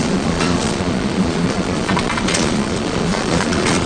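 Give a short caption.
Commercial kitchen sounds: metal pans and utensils clattering and knocking now and then over a steady low machine hum.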